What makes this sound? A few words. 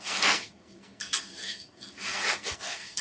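scissors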